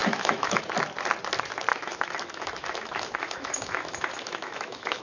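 Crowd applauding, the clapping thinning out over the few seconds.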